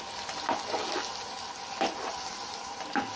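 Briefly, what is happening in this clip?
Butter melting down to ghee in an aluminium pot.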